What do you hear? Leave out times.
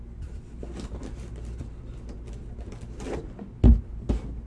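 Sealed trading-card hobby boxes being lifted out of a cardboard shipping case and set down on a table: a dozen or so irregular, sharp knocks of cardboard on the tabletop, with rustling of cardboard in between.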